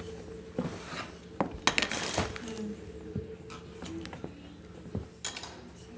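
Plastic fashion doll and toy car being handled by hand: scattered light clicks and knocks of plastic on plastic, with a short rustle about one and a half seconds in, over a faint steady hum.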